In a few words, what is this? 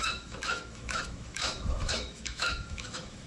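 scaffolding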